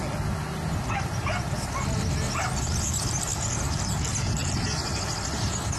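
Rottweiler giving a few short, high whines, about a half to two and a half seconds in.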